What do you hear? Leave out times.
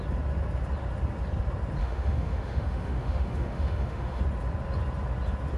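GE Dash 9-44CW diesel locomotive with a V16 engine, standing and idling with a steady low rumble.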